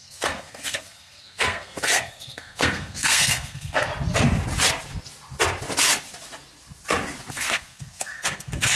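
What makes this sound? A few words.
trowel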